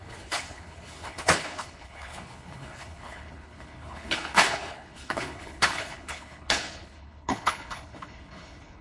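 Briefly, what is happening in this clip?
Skateboard wheels rolling on a concrete floor with a steady low rumble, broken by about a dozen sharp clacks as the board is popped and slapped down on the concrete.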